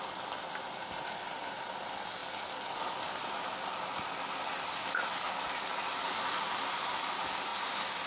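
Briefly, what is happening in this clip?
Onion-and-spice masala frying in oil, a steady sizzle as pieces of raw duck meat are added to the pan.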